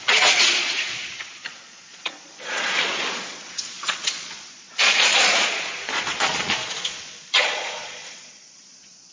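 A large dead tree being dragged and shoved: its dry branches scrape and rustle across a sheet-covered floor in four surges, each starting suddenly and fading over a second or two, with small snaps and clicks of twigs between.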